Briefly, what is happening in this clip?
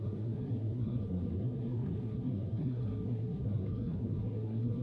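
Steady loud cabin noise of a jet airliner at takeoff and climb: engines at high thrust and rushing airflow, heard through the fuselage, with a faint steady whine above it.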